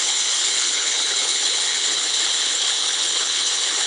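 Small handheld food chopper whirring steadily as it grinds onion into a paste.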